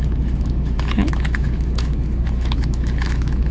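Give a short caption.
Clear plastic zip bag crinkling and small stone beads clicking as a strand of round jasper beads is handled, over a steady low hum.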